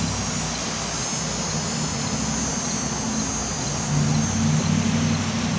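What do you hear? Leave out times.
Outdoor garden ambience of insects.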